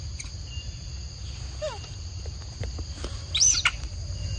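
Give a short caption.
Forest ambience: a steady high insect drone.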